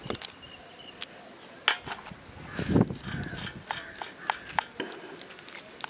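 A knife blade scraping scales off a small fish on a plastic cutting board: sharp, irregular scraping clicks, some in quick runs, with one louder dull knock about halfway through.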